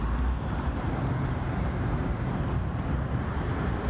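Steady city street traffic noise: a continuous wash of passing cars, picked up by a phone's built-in microphones.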